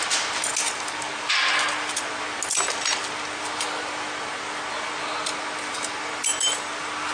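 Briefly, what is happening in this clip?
Thin scored glass being snapped off bit by bit with hand pliers.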